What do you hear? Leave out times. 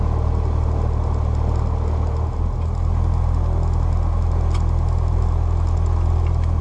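Cessna 172's piston engine and propeller running steadily at taxi power, heard from inside the cockpit as a constant low drone.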